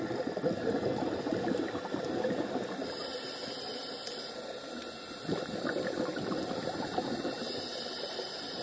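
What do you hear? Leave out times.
Scuba diver breathing through a regulator, heard underwater.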